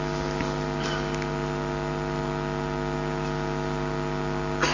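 Steady electrical mains hum with a buzz of many overtones, unchanging throughout, with a faint click about a second in.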